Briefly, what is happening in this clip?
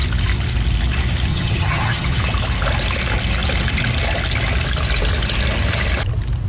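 Garden ambience.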